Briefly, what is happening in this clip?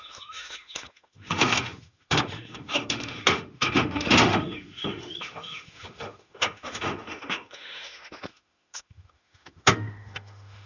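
The metal door of an electric pump's starter box rattles open amid handling knocks.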